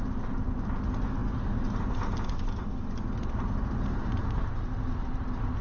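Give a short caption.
Inside a moving bus: a steady engine drone and road rumble, with occasional light rattles and clicks.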